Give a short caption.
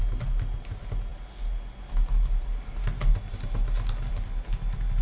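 Typing on a computer keyboard: a run of quick, irregular key clicks, fairly faint.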